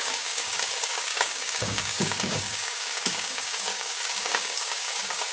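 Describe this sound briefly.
Sliced ginger sizzling in a little hot oil in a frying pan, stirred with a wooden spatula that ticks and scrapes against the pan now and then.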